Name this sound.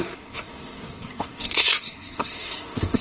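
knocks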